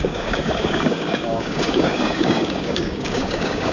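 Water sloshing against the breakwater and wind on the microphone, with faint voices and a few light clicks in the background.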